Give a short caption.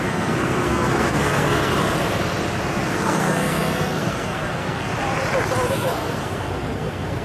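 City street traffic, mostly motorbikes and scooters, running past close by.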